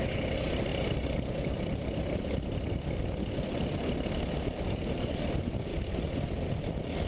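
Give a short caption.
Go-kart engine running at racing speed, heard from on board the kart, its pitch rising and falling gently through the corners over a constant rush of wind and road noise.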